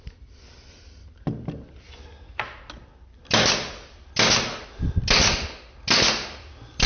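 Pneumatic narrow-crown stapler firing five times, about once a second from midway on, each shot a sharp bang with a short tail, driving 3/4-inch staples through a cabinet's thin back panel into its side. A couple of faint clicks come before the first shot.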